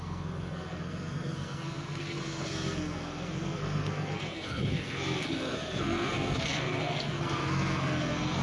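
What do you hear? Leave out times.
Diesel engine of heavy construction machinery running and working, its pitch rising and falling with the load.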